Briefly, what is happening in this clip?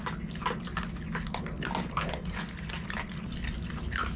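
Raccoons eating dry cat kibble: rapid, continuous crunching and chewing.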